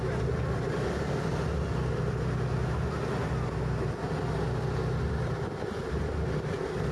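Boat's engine running steadily under way, a low drone with a steady hum above it, mixed with a rush of wind and water.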